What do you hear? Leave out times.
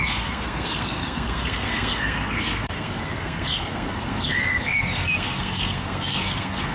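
Small songbirds chirping: a steady scatter of short, high chips with a few brief warbled phrases, over a low steady background hum.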